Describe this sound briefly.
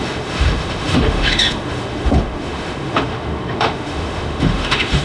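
Kitchen knife chopping a vegetable on a wooden cutting board: irregular sharp knocks, with short scrapes as the blade and hand sweep across the board.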